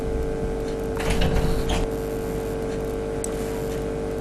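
Handling noises at a computer desk: a short rustle about a second in, then a single sharp click of the mouse, over a steady electrical hum.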